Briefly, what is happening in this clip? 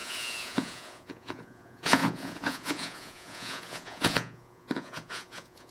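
A metal ruler is pried and scraped along the flap of a cardboard box to work it open. There is scattered scraping and rustling of cardboard, with a few sharp clicks and taps.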